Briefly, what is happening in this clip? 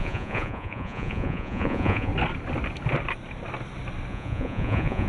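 Land Rover Defender driving slowly over a wet, rutted lane. Its engine runs steadily under wind buffeting on the microphone, with irregular knocks and splashes from the wheels and body over the ruts and puddles.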